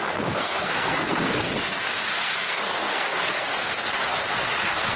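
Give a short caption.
Steady rushing hiss of a downhill ski run: skis sliding on packed snow, with wind rushing over the microphone.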